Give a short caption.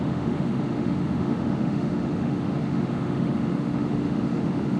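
Automatic car wash heard from inside the car's cabin: a steady, muffled rush of water spray on the car with the low hum of the wash equipment.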